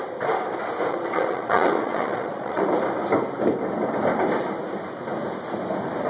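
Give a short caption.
Candlepin bowling alley noise: a continuous rumble that swells and fades.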